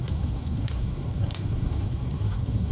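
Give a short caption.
Wood fire burning in a fireplace: a steady low rumble of flame with scattered sharp crackles and spits from the burning logs.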